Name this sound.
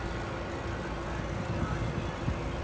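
train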